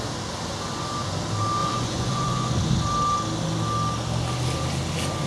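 A vehicle's backup alarm beeping steadily, about one beep every three-quarters of a second, over the low hum of its engine running.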